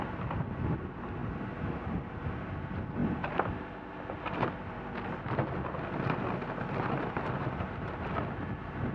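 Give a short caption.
JCB 3CX backhoe loader's diesel engine running under hydraulic load while the rear digging bucket scrapes and knocks through gravel and stones, with scattered sharp clatters of stone.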